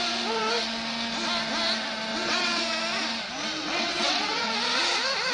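Several 1/8-scale nitro RC buggy engines revving up and easing off again and again as the cars run the track. Under them a steady engine note, like one buggy idling, holds until about halfway through and then stops.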